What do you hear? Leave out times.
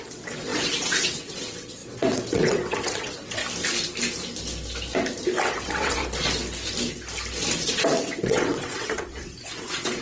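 Water poured from a plastic cup over a wet dog in a bathtub, splashing in uneven pours as the cup is dipped again and again into a bucket of water.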